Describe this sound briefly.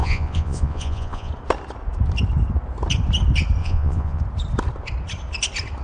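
Tennis rally on a hard court.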